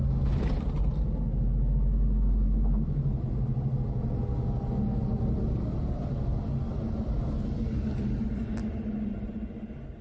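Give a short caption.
Scania K440 coach's diesel engine running, a deep, steady sound whose pitch shifts slightly up and down.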